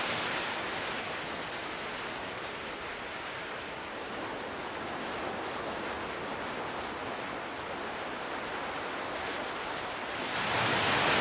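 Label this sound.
ocean waves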